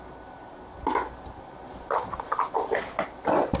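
Light taps and knocks of cardboard trading-card boxes being handled and set down on a table, a few scattered ones in the second half.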